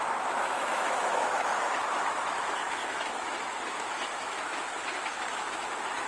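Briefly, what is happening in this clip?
Passenger train of private railroad cars rolling past at a distance.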